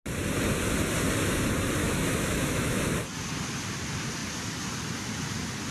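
Turbulent white water rushing out through a canal's sluice gates below a dam, a loud steady rush. About three seconds in it cuts abruptly to a slightly quieter, thinner rush.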